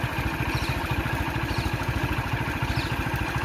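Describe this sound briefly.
Vehicle engine idling steadily.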